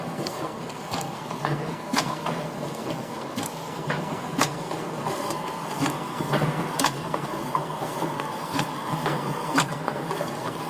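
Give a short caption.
Vertical pouch packing machine with a vibrating hopper running: a steady hum.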